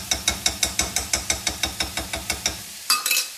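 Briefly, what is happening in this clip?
Basmati rice being stirred and chopped with a spatula in a hot wok of fried chicken and vegetables, over a frying sizzle: a few scattered taps.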